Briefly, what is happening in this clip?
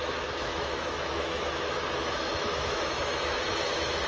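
Twin-engine turboprop airliner's engines running steadily at low power as it taxis on the runway: an even propeller-and-turbine drone that neither builds nor fades.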